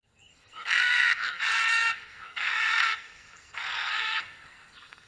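Military macaws squawking: four loud, harsh calls roughly a second apart, each about half a second long, with fainter calling near the end.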